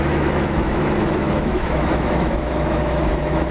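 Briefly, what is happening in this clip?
Scania L113CRL bus on the move, heard from inside the passenger cabin: the rear-mounted Scania DSC1171 11-litre six-cylinder turbo diesel drones steadily under road and body noise.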